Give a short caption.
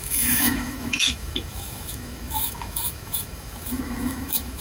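Double-edge safety razor with a Gillette Nacet blade scraping faintly through lathered stubble around the lips and chin in short strokes.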